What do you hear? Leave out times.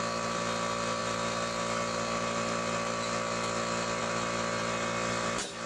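Air compressor motor running with a steady hum.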